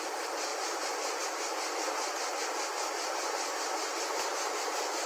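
Fast river current rushing and rippling past a midstream rock, a steady rush of water that drops suddenly to a quieter level near the end.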